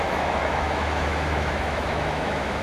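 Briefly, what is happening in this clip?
Steady low rumble of city traffic.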